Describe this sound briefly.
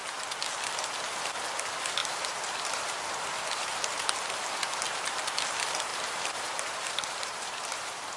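Steady rain pattering, a dense hiss dotted with sharp drop clicks.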